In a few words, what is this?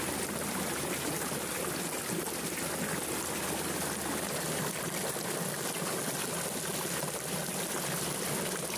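stream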